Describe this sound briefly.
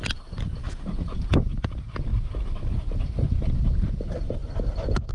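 Quick running footfalls on a concrete sidewalk, with a dog panting alongside on its leash.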